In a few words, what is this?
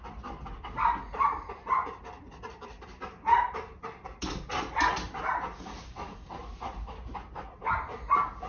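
dog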